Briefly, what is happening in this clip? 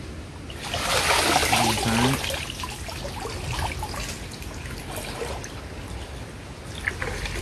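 Water sloshing and splashing as someone wades chest-deep through a muddy creek.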